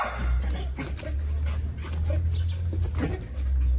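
A dog barking a few short times during play as it jumps up at its handler.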